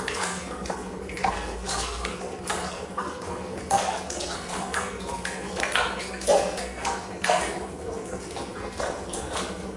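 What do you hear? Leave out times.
Water splashing and sloshing irregularly in a plastic trough, churned by a homemade neodymium-magnet piston engine with a copper drive coil, over a steady low hum.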